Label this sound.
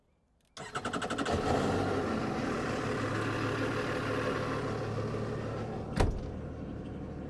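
boat engine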